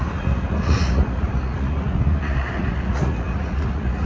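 Steady low rumble of outdoor background noise with a few faint, scattered knocks.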